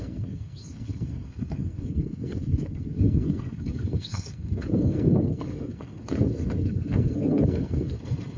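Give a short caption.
A carabao hauling a loaded sled through wet mud.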